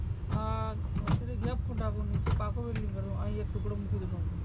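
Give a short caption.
Men's voices talking in short phrases over a steady low rumble.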